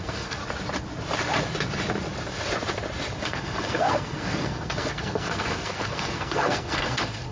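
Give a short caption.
Camping gear being packed: rustling and a zipper pulled in several short strokes.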